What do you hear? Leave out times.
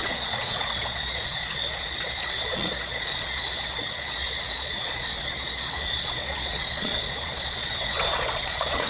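Night chorus of frogs and insects: a steady high-pitched drone at two pitches holds throughout.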